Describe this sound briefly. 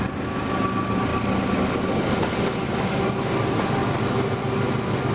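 A KAI CC206 diesel-electric locomotive runs past hauling a train, with a steady heavy drone from the engine and the moving train.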